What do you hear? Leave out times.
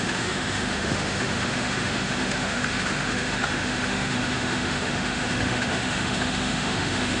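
Small decorative waterfall running in a steady rush, with a faint steady hum underneath.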